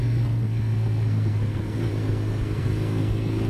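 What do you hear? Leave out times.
1982 Suzuki GS1100E's air-cooled inline-four engine running under way at a steady cruise, heard up close from the bike.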